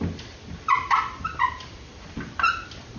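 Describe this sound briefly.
Dry-erase marker squeaking on a whiteboard as it writes: several short, high chirps in a quick cluster.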